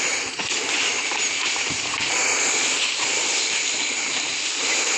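Cattle feeding on cut grass heaped in a trailer: faint rustling and munching, with a few small ticks.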